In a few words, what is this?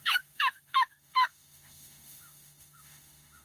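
puppy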